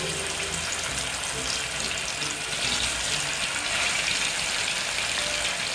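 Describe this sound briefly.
Pieces of fish frying in hot mustard oil.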